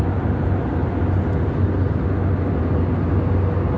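Steady in-flight cabin noise of an Airbus A320neo airliner: an even rush of engine and airflow noise over a strong low hum, with a faint steady tone above it.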